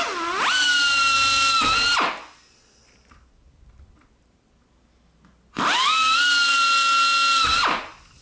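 Pneumatic air drill run twice, each time for about two seconds, with a high whine that rises as it spins up and dips as it is let off. It is match drilling holes through a pre-punched aluminium doubler into the aluminium spar beneath.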